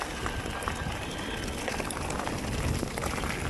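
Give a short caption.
Focus Jam2 electric mountain bike riding a dirt trail: Schwalbe Eddy Current tyres rolling over the ground with many short rattles and knocks from the bike over bumps, under a low rumble of wind on the action-camera microphone.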